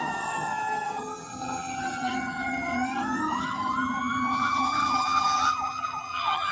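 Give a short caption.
Several fire truck sirens sounding at once: overlapping slow rising-and-falling wails.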